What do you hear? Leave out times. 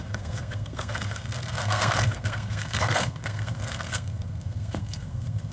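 Cardboard hobby box opened and its foil-wrapped Topps Chrome trading card packs pulled out and stacked: faint crinkling and rustling of the pack wrappers and box.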